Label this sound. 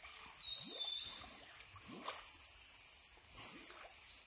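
insects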